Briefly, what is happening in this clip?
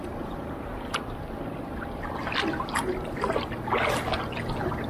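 Water sloshing against a small wooden dugout canoe as a single-bladed paddle is dipped and pulled through the sea, with a few short splashes and light knocks spread through the strokes.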